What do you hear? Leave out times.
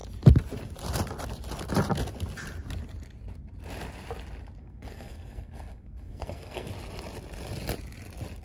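Plastic bag crinkling and rustling in irregular spells of crackles, with quieter gaps between.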